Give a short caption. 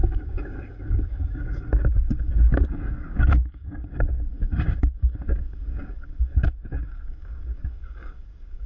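Water slapping and sloshing against the side of a small fishing boat, with irregular knocks and splashes as a pike is held in a landing net against the hull, over a steady rumble of wind on the microphone.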